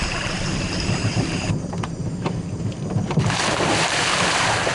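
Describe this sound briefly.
Night-time river and swamp ambience.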